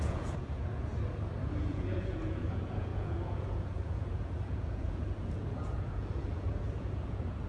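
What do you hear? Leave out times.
Ambience of a large indoor hall: a steady low rumble with faint, distant voices of people talking and a few light clicks.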